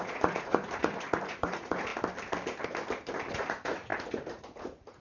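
Applause from a small audience, many separate hand claps, dying away near the end.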